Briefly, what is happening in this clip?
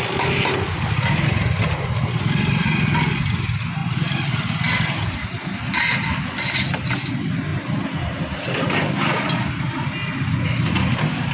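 Steady low rumble of motor traffic or a running engine, with scattered sharp clicks and taps of hand tools on metal.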